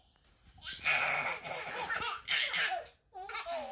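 A baby laughing: a long laugh starting about a second in, then a second, shorter laugh near the end.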